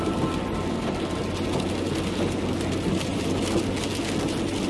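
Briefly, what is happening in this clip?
Car driving on a wet road, heard from inside the cabin: steady engine hum and tyre noise.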